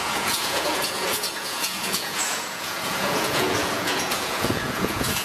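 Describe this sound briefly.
Automatic vacuum brick-pack rice packaging machine running: a steady mechanical din with frequent sharp clacks from its conveyor and air-driven parts.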